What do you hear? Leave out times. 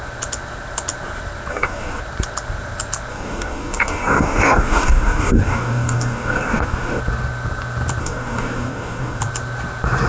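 Scattered clicks and key taps at a computer keyboard and mouse.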